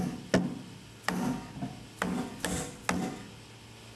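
A hammer tapping a new metal insert plate down into a bandsaw table opening: about six sharp knocks at uneven intervals. The plate is a tight fit, its locating pin a little large for the hole.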